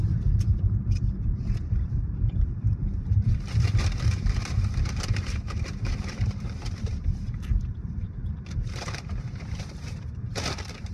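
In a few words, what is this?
car interior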